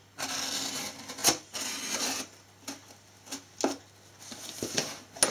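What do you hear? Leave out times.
Craft knife scoring corrugated cardboard along a steel ruler.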